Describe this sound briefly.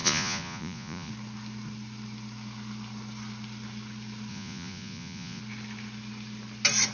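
Metal spatula scraping and clinking against a stainless steel wok as quinoa with shrimp and vegetables is stirred and turned.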